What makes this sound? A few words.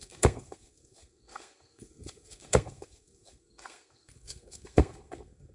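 football kick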